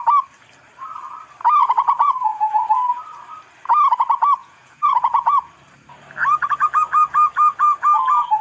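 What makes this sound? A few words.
zebra dove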